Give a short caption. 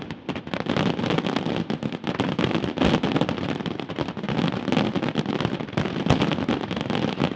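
Professional fireworks display at full intensity: a dense, unbroken run of aerial shell bursts and launches, with no pause.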